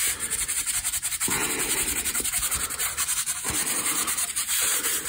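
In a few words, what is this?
pencil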